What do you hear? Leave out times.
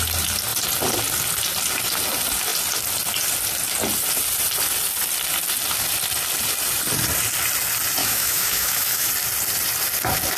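Chopped onion, green chilli and garlic frying in hot oil in a metal kadhai.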